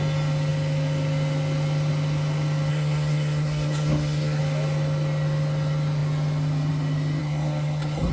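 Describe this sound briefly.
Thompson surface grinder running: a steady hum from the wheel spindle motor and hydraulic pump.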